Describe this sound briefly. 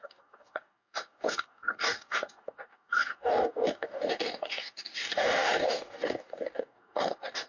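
Cardboard packaging being handled: irregular scrapes, crunches and clicks.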